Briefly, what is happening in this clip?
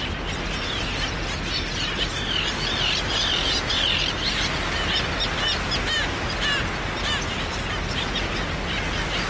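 Small birds chirping and twittering over a steady background hiss.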